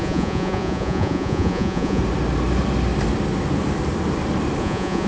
walk Podil, Kiew, Ukraine - atmo walkway